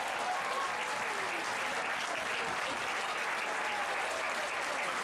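Football spectators applauding and cheering, with shouting voices mixed in, in celebration of a goal.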